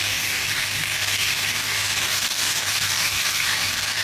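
Two whole tilapia shallow-frying in hot oil in a pan: a steady sizzle of oil bubbling around the fish.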